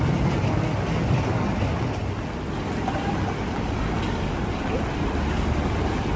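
Steady rush and sloshing of knee-deep floodwater in a flooded street, stirred by people wading and a car driving through it.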